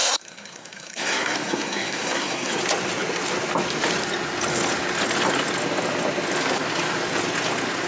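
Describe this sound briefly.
A chainsaw revving up and down as it cuts through a fallen tree, the pitch rising and falling with the load, with its loudest burst a little before it stops. Before and after it, a steady engine hum; in the later stretch a vehicle is driving on a snowy road.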